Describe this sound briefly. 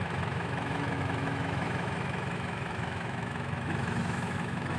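Diesel engines of a Sumitomo SH130 excavator and an Isuzu NPR dump truck running steadily as the excavator loads sand into the truck's bed.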